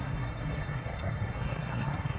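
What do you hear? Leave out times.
Roadside traffic.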